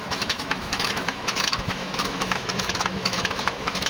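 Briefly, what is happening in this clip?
Lever chain hoist ratcheting as its handle is worked back and forth: a rapid, irregular run of metallic clicks from the pawl while the chain is tightened to pull on the crash-damaged chassis frame. A steady low hum runs underneath.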